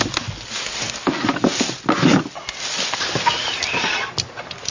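Soldiers handling artillery shells and their wooden crate and transport tube on a leaf-covered forest floor: irregular rustling, knocks and scuffs, loudest in a few short bursts, with a couple of sharp clicks near the end.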